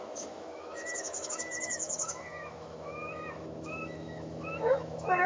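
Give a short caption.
Mixed wild animal and bird calls.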